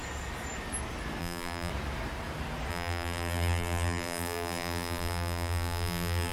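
City street traffic noise: passing vehicles making a steady low hum of engines and tyres, a little louder in the second half.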